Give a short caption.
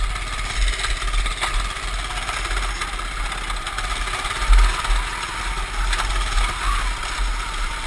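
Baja mini bike's small engine running as it is ridden over gravel and grass.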